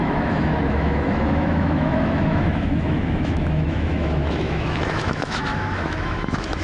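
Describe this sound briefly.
Scania K113CRB bus's 11-litre straight-six diesel engine running under way, heard from inside the saloon.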